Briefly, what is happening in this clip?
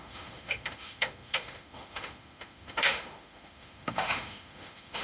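Sharp metal clinks and ticks of a combination wrench on bolts of an open cylinder head, in irregular bursts.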